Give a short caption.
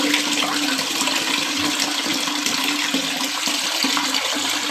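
Steady splashing rush of a water jet from an automatic float valve pouring into a partly filled tiled bath tub, with a steady low hum from the electric water pump underneath. The valve is still open because the water has not yet reached its sensor, so the tub keeps filling.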